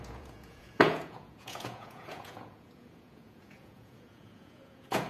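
Unboxing handling noise: a sharp knock about half a second in, then paper and packaging rustling, and another sharp knock near the end as the charger and phone are set down.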